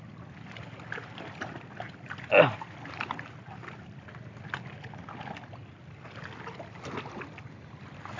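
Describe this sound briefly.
Steady wind and surf noise at a rocky shoreline.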